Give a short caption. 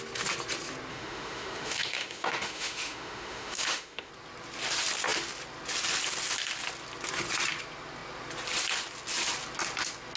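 Plastic Reynolds oven bag crinkling and rustling in irregular bursts as it is handled and mussels are dropped in, with scattered sharp clicks.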